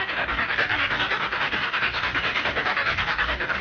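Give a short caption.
Rio Grande narrow-gauge steam locomotive working hard with a freight train.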